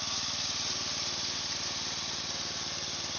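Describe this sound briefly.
MTD riding lawn mower's engine running steadily as it drives through muddy water.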